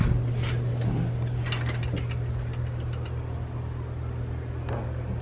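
Steady low mechanical hum, with faint outdoor background noise.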